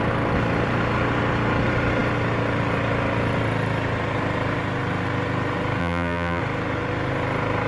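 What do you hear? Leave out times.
Small off-road engines running steadily at low, even speed: the vehicle carrying the camera close behind, and a Honda 50 minibike with its small four-stroke single-cylinder engine ahead.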